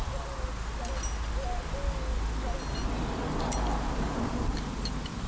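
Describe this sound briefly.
Scattered light clicks and knocks of steel wheelie-bar parts and nylon rollers being handled and fitted together, over a steady low rumble.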